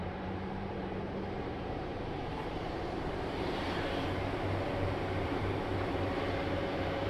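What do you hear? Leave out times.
Hitachi Zaxis 470 LCH excavator working: the diesel engine runs steadily under load with a hydraulic whine that comes and goes.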